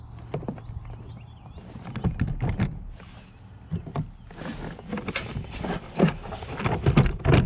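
Irregular knocks and clunks of gear being handled against a plastic sit-on-top kayak's hull, coming in quick clusters and loudest near the end.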